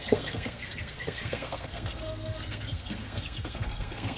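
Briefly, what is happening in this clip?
Chickens clucking faintly.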